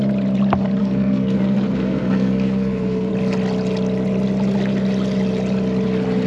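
Small outboard motor running at a steady speed, pushing a canoe along, with water washing past the hull. A single sharp knock sounds about half a second in.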